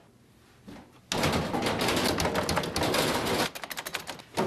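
Snack vending machine's mechanism clattering: a loud, dense run of rapid clicks lasting about two and a half seconds, then a few separate clicks and a short knock near the end.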